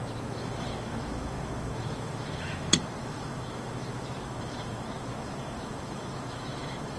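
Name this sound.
running water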